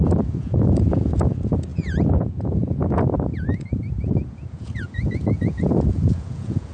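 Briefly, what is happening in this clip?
Squeaking sounds made by a person's mouth to call dogs: short high chirps that sweep in pitch, coming in clusters, over irregular crunching steps on dry leaves and wood mulch.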